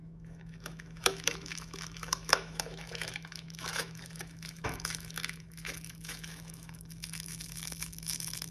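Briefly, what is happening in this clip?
Candy wrappers being handled and unwrapped: plastic and foil wrapping crinkling and tearing with sharp crackles.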